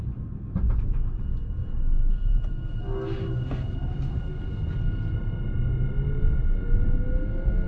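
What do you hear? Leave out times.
Nankai 12000 series electric train pulling away from a station stop: a few sharp knocks over a low rumble.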